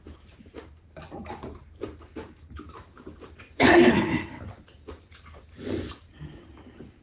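Eating sounds: wooden spoons scraping and tapping in ceramic bowls of porridge, and chewing, with one brief loud burst about four seconds in.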